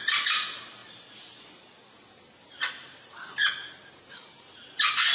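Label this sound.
parrot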